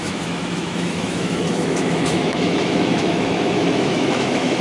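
Airliner cabin noise: the jet engines and airflow make a steady rushing noise with a low hum, which gets louder about a second in and holds there.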